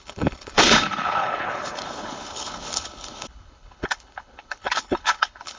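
A single hunting-rifle shot about half a second in, its echo rolling away for about two and a half seconds. Then a quick run of sharp metallic clicks as the rifle's bolt is worked for another round.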